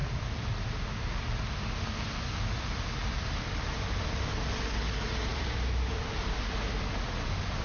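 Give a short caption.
Steady hiss of heavy rain on a city street.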